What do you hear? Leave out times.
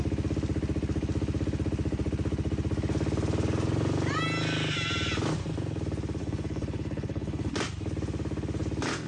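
Beta 500 RR-S dirt bike's single-cylinder four-stroke engine running on a stand through a freshly fitted FMF exhaust, idling steadily.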